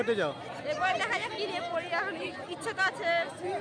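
Speech: a young woman talking into a handheld microphone, with the chatter of people around her.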